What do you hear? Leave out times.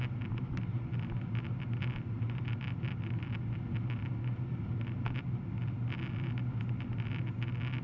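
Cabin noise of a Boeing 777-300ER heard at a window seat as it climbs out after takeoff: the steady low drone of its GE90 engines with rushing airflow, and frequent light clicks and rattles.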